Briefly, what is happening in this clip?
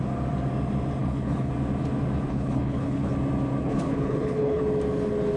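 Engine and road noise heard from inside a moving vehicle: a steady low drone with a held engine tone.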